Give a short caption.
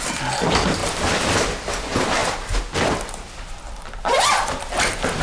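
Zips being undone and fabric rustling as a uniform vest and jacket are taken off.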